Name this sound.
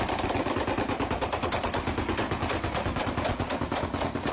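gunfire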